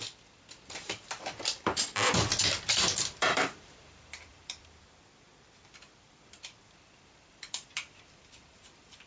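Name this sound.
metal parts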